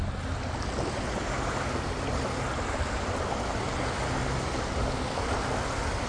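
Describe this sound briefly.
Small Lake Superior waves washing onto a sandy beach in a steady wash, with wind rumbling on the microphone.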